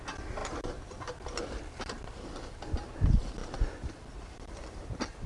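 Valley Oak wheel hoe with a hiller attachment being pushed through loose soil: a scraping, crumbling noise with a run of small clicks and rattles from the tool, and a heavier thump about three seconds in.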